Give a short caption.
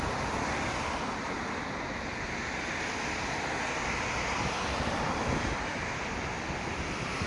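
Steady road traffic noise, an even rushing hum with uneven surges.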